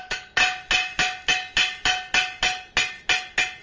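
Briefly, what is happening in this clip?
Welder's chipping hammer striking fresh stick-weld beads on a steel square-tube joint, knocking off the slag.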